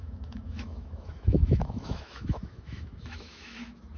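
Handling noise inside a carpeted subwoofer box: a few dull thumps and rubs as a hand and camera bump against the box and the plastic port, clustered about one and a half to two and a half seconds in, over a steady low rumble.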